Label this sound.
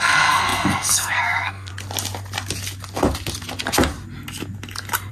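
plastic bag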